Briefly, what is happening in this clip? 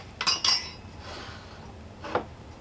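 Scattered light metallic clicks and knocks as the tailstock is handled and shifted by hand on the metal lathe's bed.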